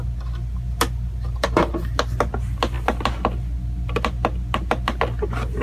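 Irregular sharp plastic clicks and taps, about twenty over several seconds, from a battery toy being handled and its switch worked, over a low steady hum. No sound comes from the toy itself: it isn't working.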